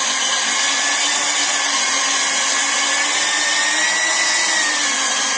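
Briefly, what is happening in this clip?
Makita cordless portable band saw cutting through 50 by 50 steel angle: a loud, steady motor-and-blade whine whose pitch wavers slightly as it cuts.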